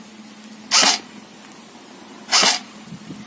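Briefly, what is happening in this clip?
A&K M4 airsoft rifle firing single shots.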